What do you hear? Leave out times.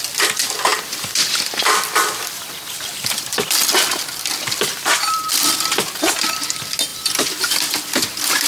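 Cork being cut and stripped from a cork oak with hatchets.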